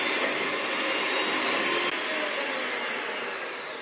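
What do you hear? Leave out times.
Electric hand mixer with twin beaters whipping egg whites in a glass bowl: the motor starts with a rising whine, runs steadily.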